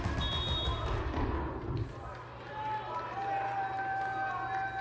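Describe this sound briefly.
Volleyball serve.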